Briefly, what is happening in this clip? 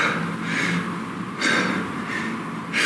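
A man breathing hard from the effort of one-arm kettlebell overhead presses.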